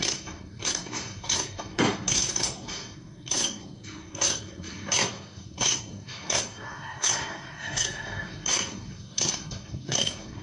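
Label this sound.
ratchet wrench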